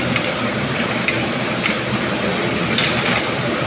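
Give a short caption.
Steady factory machinery noise.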